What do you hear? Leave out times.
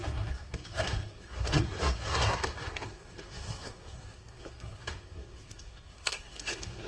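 Hard ice crunching as it is bitten and chewed, in quick runs of sharp cracks with short pauses between mouthfuls, along with a metal spoon clinking and scraping in a plastic tub.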